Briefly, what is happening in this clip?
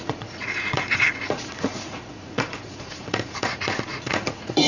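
A pen scratching and tapping on paper on a tabletop while small snake scales are drawn: a run of light, irregular clicks and short scratchy strokes.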